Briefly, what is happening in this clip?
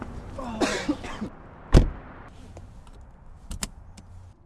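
A car door slams shut.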